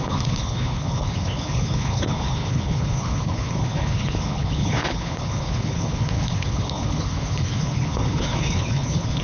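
Rural outdoor ambience: insects chirping over a steady low rumble. A few sharp clicks come through, the loudest about four and a half seconds in.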